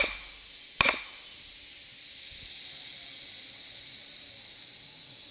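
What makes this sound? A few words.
axe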